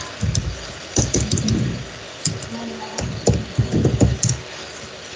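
Computer keyboard being typed on: single key clicks and short irregular runs of keystrokes.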